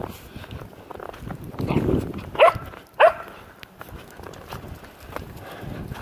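A dog barks twice, about half a second apart, near the middle, over light crunching footsteps in snow.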